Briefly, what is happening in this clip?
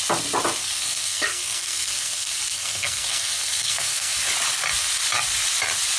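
Skinless longganisa frying with garlic and onion in a pan, sizzling steadily while a metal spatula scrapes and clacks against the pan.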